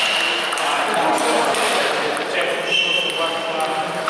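A table tennis rally: the ball clicks off the bats and the table in quick short knocks, over the chatter and play of a busy hall.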